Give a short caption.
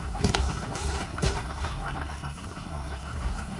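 Spaghetti boiling in a large stainless-steel pot of water, bubbling steadily, with scattered light clicks and knocks as a utensil stirs and lifts the noodles against the pot.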